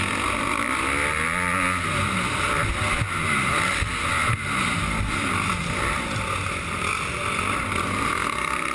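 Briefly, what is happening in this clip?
Motocross bike engine revving up and falling off over and over as it is ridden hard around a dirt track.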